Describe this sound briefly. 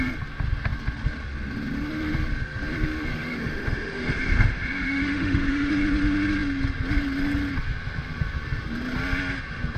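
A vehicle engine running on the move.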